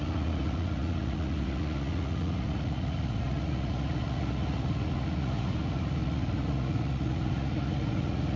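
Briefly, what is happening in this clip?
Harley-Davidson Fat Boy Lo's air-cooled V-twin engine running steadily under way.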